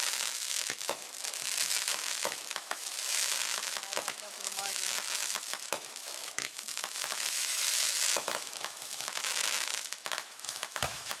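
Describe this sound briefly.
Aerial fireworks bursting overhead: a steady run of sharp bangs and pops, with several waves of dense crackling from crackle-effect stars.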